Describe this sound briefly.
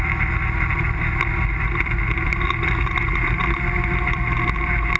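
ATV engine running steadily as the quad rides a dirt trail, heard close up from a camera mounted on the machine, with small rises and falls in pitch.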